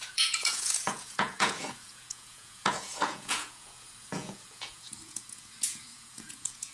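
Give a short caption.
Cutlery clinking and knocking against dishes while a cake is glazed and topped with raisins.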